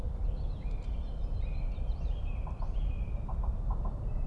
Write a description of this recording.
05:00 Berlin, Königsheide, Teich - pond ambience